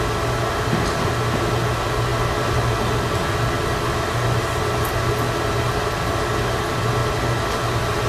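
Steady fan hum with a constant low drone and a few faint steady higher tones, unbroken throughout.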